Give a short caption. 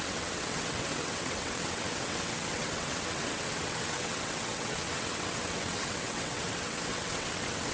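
Whitewater of a rocky creek tumbling over boulders: a loud, steady rush that does not change.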